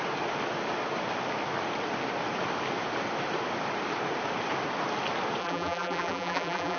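Steady lakeside ambience: an even wash of noise from small waves on the water and a breeze, with no distinct events.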